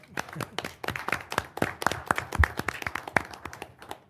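Applause from a small audience: scattered hand claps that thin out and stop near the end.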